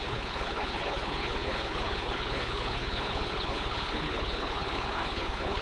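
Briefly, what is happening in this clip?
A steady, dense chorus of many baby chicks peeping at once.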